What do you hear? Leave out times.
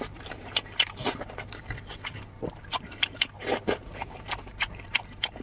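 Close-miked eating sounds.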